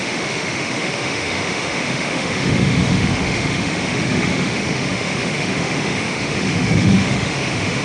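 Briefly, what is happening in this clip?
Heavy rain pouring steadily in a severe thunderstorm.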